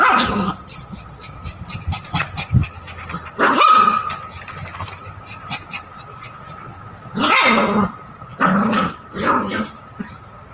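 Small white fluffy dog barking, about six barks spaced a few seconds apart, with three coming close together past the middle.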